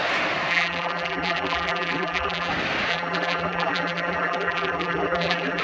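Harrier GR7's Rolls-Royce Pegasus vectored-thrust turbofan running at hover power, the jet holding a steady hover. A loud, even jet noise that doesn't change.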